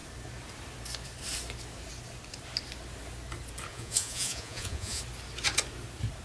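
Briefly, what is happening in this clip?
Paper crafting handling sounds: scattered rustles of paper cutouts and light taps and clicks on a cutting mat and glue stick, over a faint steady low hum.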